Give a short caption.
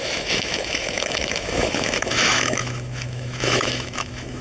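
Jacket fabric rustling and crackling against a chest-mounted camera as a person bends to tie a boot lace, with sharp clicks and knocks.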